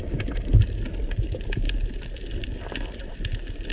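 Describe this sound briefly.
Water heard underwater: a muffled rush with a low rumble and scattered sharp clicks.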